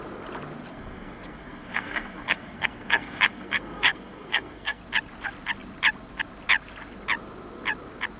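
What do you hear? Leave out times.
Waterfowl calling.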